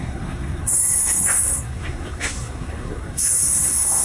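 Compressed-air gravity-feed spray gun spraying clear coat onto a motorcycle fuel tank in two bursts of hiss, each about a second long, starting and stopping abruptly as the trigger is pulled and released.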